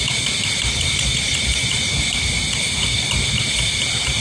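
Night insect chorus: a steady high trilling, with faint regular ticks about three a second that fade out near the end.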